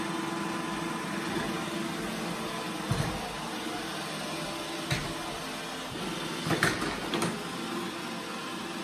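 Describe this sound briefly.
iRobot Roomba i7+ robot vacuum running across a tiled floor.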